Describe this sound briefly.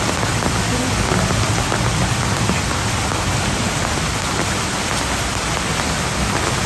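Steady rain falling on hard surfaces: an even hiss with scattered sharp drop ticks.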